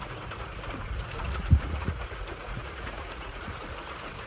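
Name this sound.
rain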